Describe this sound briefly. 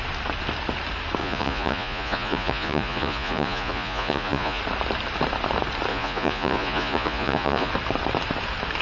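Steady rain falling on forest foliage and a wet path: an even patter with many close, separate drop hits scattered irregularly through it.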